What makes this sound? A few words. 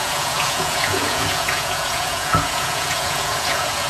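water tap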